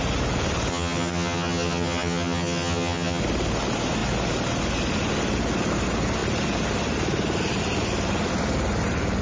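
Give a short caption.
Helicopter running on the ground close by: a steady high turbine whine over loud, constant engine and rotor noise, with the fast, even beat of the rotor blades underneath.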